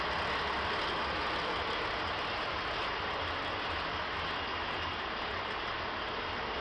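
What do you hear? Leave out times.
Heavy truck diesel engine running steadily, a loud even roar with a low throb underneath that slowly gets a little quieter.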